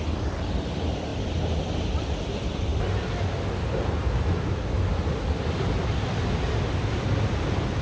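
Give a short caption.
Steady rush of water from the Harvalem waterfall, which is in good flow.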